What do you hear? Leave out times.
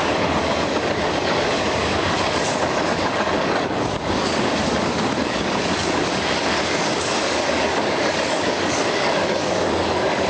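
Freight cars of a CSX mixed manifest train rolling past at close range: a steady, loud rumble and clatter of steel wheels on the rails.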